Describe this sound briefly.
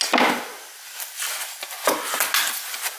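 A white cane lodged in a felt-covered board, handled and wiggled by hand: a string of scrapes, creaks and knocks.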